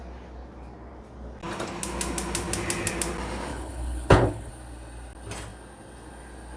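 A gas stove burner being lit: a run of rapid igniter clicks, about seven in a second and a half, then one sharp knock, the loudest sound, about a second later.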